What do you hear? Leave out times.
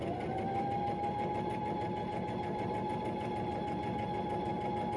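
Brother sewing machine sewing a row of long basting stitches at a steady speed.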